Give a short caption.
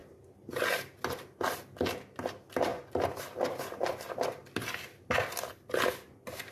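Doughnut dough of flour, egg, sugar and melted butter being mixed and squeezed by hand in a plastic bowl.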